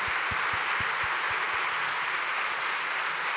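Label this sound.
applause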